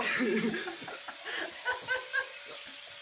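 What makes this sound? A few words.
laughter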